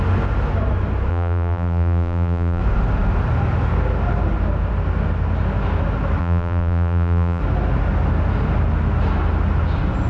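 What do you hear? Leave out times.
Steady low mechanical rumble, like a vehicle engine running, with a faint thin whine above it.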